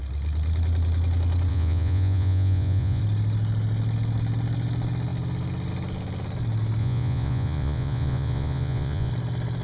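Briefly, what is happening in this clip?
1937 Chevy rat rod truck's engine running low and steady.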